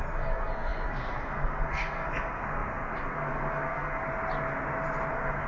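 Outdoor ambience: a steady hiss with a faint constant hum under it, and a few short faint bird calls, one a little sharper about one and a half seconds in.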